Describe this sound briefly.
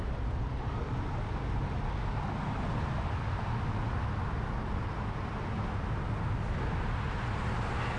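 Wind rumbling on the microphone while riding a bicycle through city traffic.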